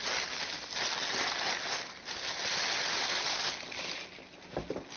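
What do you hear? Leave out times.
Packing material crinkling and rustling in irregular bursts as a mailed parcel is unwrapped.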